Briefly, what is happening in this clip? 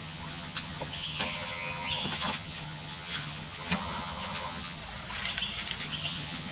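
Outdoor ambience: a steady high-pitched insect drone over a low hum.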